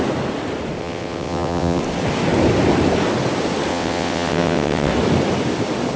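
Rushing sound of ocean waves, a steady wash of surf that swells and eases every few seconds.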